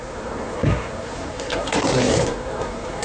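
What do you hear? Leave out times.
Cardboard shipping box being opened by hand.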